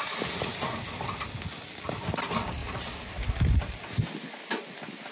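Spatchcocked chicken sizzling and crackling on a wire rack over charcoal; the hiss is strongest at first and fades, with scattered small crackles and a few low thumps near the middle.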